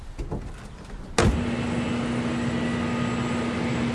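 Concorde's Olympus turbojet engines running steadily on the ground, a loud even roar with a steady whine, cutting in suddenly about one and a half seconds in after a quiet low rumble.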